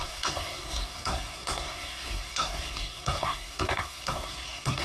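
A spatula stirring garlic scapes in a frying pan, with irregular clacks against the pan over a faint sizzle of the soy-sauce seasoning.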